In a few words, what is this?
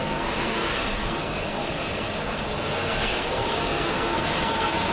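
jet airliner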